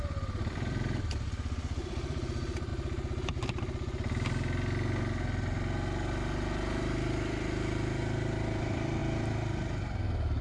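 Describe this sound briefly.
Suzuki King Quad 400 ATV's single-cylinder four-stroke engine running at low speed while the ATV pushes a front snow plow. The engine note drops and picks up again briefly a few times.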